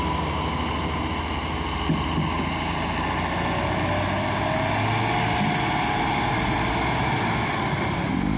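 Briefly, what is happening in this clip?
Tractor's diesel engine working hard as it pushes a beached fishing boat into the surf.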